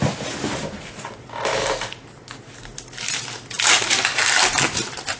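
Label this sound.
foil wrapper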